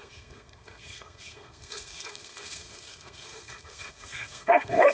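A dog panting quietly, then two quick, loud barks near the end.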